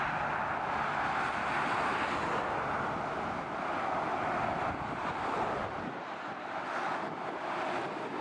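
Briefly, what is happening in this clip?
Dual-carriageway motorway traffic: a steady roar of cars and lorries that swells and eases as vehicles pass.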